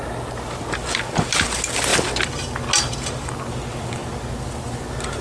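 Scattered faint clicks and taps of fishing gear being handled, such as fish grips taken from a cart, with the sharpest click about three seconds in.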